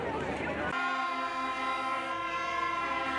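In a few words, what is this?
stadium horn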